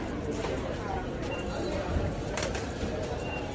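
Indistinct chatter of many shoppers in a busy store, with a single sharp clack about two and a half seconds in.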